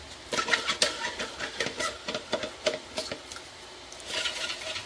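Nested rings of a large 3D-printed PLA fidget being turned by hand: a run of irregular light clicks and knocks of plastic on plastic, then a brief rubbing sound near the end.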